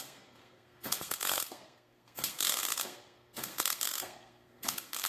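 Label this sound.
welder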